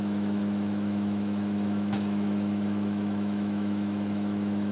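Steady drone of the WC-130J's four turboprop engines and propellers heard inside the cabin, a strong low hum, with one sharp click about two seconds in.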